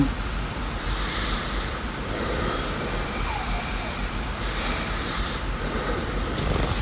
Sleeping with mild snoring
Gentle sleeping sounds, breathing and a mild snore.
bedroom, sleep, sleeping, snore, snoring